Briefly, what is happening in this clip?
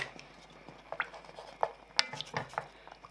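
A utensil knocking and scraping against a cast-iron pot as pork ribs in braising liquid are moved about, in irregular clicks and knocks.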